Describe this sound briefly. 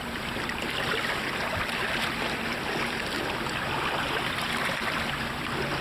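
Water rushing and splashing along the hull of a sailing kayak moving through chop, with wind noise over it.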